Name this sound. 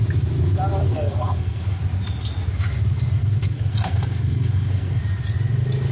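motorbike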